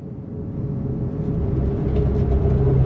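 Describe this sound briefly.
Approaching train: a low rumble with a steady hum that grows gradually louder.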